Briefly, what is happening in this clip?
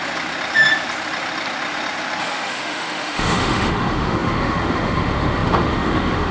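Cat TH407 telehandler working as it tips chopped maize from its bucket into a lorry's trailer, machine noise throughout.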